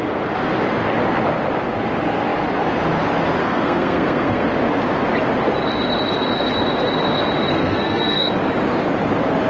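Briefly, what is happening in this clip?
Street traffic and an approaching articulated tram rumbling along street track.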